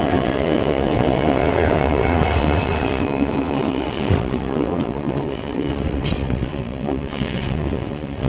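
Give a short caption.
Indian Railways train running, heard from on board: a steady rumble with wheels clicking over rail joints and a few held squealing tones.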